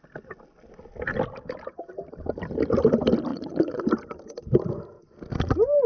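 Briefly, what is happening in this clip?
Water gurgling and sloshing around the camera as a snorkeler swims and dives, in irregular swells with scattered clicks and a few short, muffled, voice-like glides.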